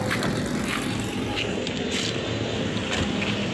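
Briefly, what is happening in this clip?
Suzuki FX's 796 cc three-cylinder engine running steadily.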